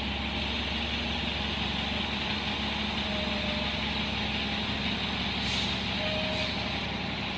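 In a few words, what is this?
bus engine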